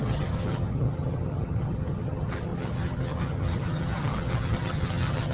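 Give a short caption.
A sponge scrubbing and dabbing over a coarse marmorino Venetian plaster sample board, a dry scuffing that stops briefly a few times. A steady low hum runs underneath.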